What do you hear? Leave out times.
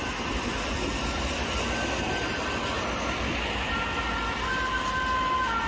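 French two-tone emergency-vehicle siren (the "pin-pon"), alternating steadily between a high and a low note, over road traffic.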